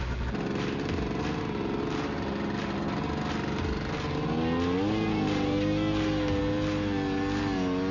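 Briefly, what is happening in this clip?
Arctic Cat 600 two-stroke snowmobile engine heard from on board, running under throttle in deep snow.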